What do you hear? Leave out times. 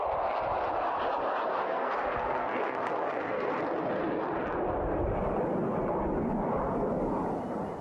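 Honeybees buzzing around an open hive.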